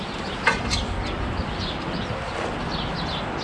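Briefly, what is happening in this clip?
City street noise: a steady low rumble of traffic and wind on the microphone.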